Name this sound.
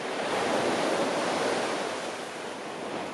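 ocean waves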